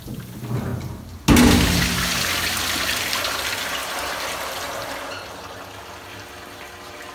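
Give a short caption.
Meiko CS70 Kube low-temperature hood-type commercial dishwasher running a cycle.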